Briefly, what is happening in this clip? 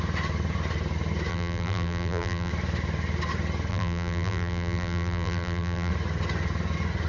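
Southern Railway M9 speeder's engine running steadily as the motorcar travels along the track, with scattered clicks and knocks from the wheels and car.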